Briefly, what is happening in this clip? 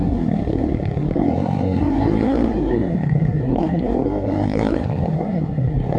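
Motocross dirt bike engine heard close up from on the bike, revving hard and dropping back over and over as the rider accelerates, shifts and slows for the track's turns.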